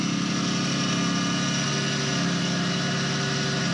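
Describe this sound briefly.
A car engine idling steadily, its note shifting slightly a few times.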